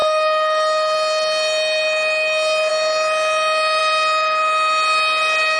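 A steady, siren-like tone with a stack of overtones, held at one pitch without a break.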